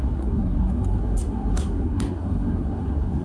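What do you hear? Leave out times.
Kitchen knife slitting along fresh sataw (stink bean) pods, a scatter of small crisp cuts and snaps, over a steady low hum.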